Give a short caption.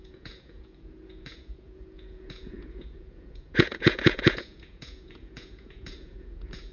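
Airsoft replica gunfire in woodland: scattered sharp clicks of shots and BB strikes.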